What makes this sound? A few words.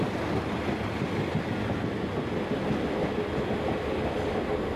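train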